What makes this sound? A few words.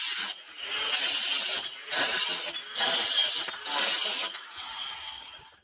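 angle grinder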